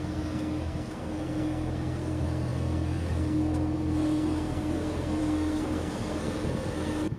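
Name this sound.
vehicle engine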